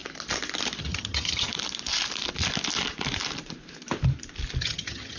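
Plastic wrapper of a baseball card pack crinkling and tearing as it is opened, with cards being handled and a couple of soft knocks.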